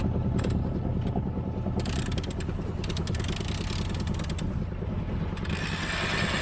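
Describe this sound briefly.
A boat engine running steadily, with short irregular clicks from a sheet winch being cranked with its handle to trim the sail.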